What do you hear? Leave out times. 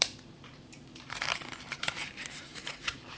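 A plastic snack-pastry wrapper crinkling and tearing as it is pulled open.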